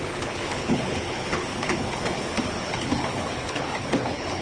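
Märklin BR 74 model steam locomotive and its wagons running around a small loop of model railway track: a steady small-motor whir with a faint high whine and light, uneven clicking from the wheels on the track, two or three clicks a second.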